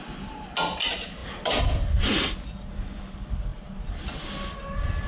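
A few sharp knocks and clanks from a raccoon carcass and its clamps on a metal skinning rig as the carcass is turned around, the loudest about one and a half seconds in, followed by low scraping and handling.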